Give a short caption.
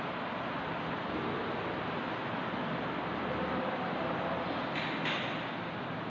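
Steady, even background noise with no distinct pitch.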